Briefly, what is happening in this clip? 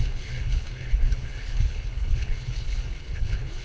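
Wind rumbling on the microphone.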